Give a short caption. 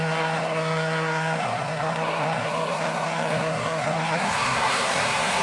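Drag cars' engines holding a steady note at the starting line.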